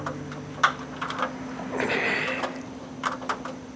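Irregular light clicks and taps of hand tools being worked on an air-conditioning unit, with a short rattle about two seconds in and a faint steady hum underneath.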